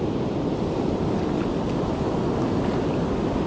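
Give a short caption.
Ocean surf washing steadily on a beach, with wind buffeting the microphone.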